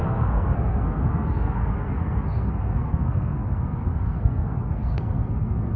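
Steady outdoor background noise of road traffic, with a low rumble of wind on the microphone.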